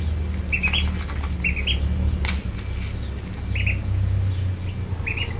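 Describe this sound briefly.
Ducklings peeping: short rising chirps, about twenty of them at irregular intervals, over a low steady hum, with a few sharp clicks.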